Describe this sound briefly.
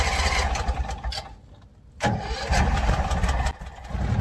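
18 hp gasoline engine of a Power Line pressure washer being started: it fires in two short bursts that cut out.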